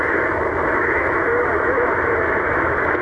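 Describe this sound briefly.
Portable citizens' band (CB) radio receiving: a steady hiss of static from its loudspeaker, which opens sharply just before and runs on unbroken, with a weak distant station's call faint in the noise.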